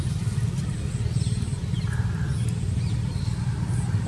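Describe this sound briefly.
A steady low hum, even in level throughout, with faint scattered high chirps above it.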